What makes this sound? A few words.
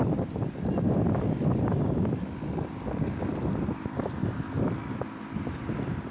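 wind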